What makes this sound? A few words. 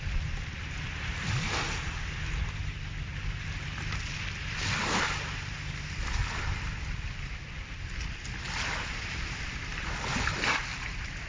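waves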